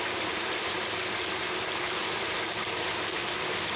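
Steady sizzling hiss of a catfish stir-fry in a wok over a gas burner.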